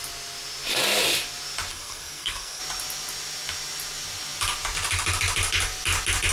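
Typing on a computer keyboard: a few scattered keystrokes, then a rapid run of clattering keystrokes from about four and a half seconds in. A brief hiss of noise a little over half a second in.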